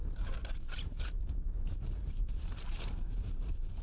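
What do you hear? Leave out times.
Wind buffeting the microphone with a steady low rumble.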